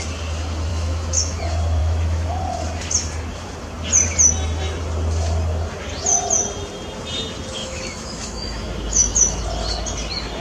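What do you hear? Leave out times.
Wild birds calling and chirping: short sharp high calls, several in quick pairs, with some falling notes between.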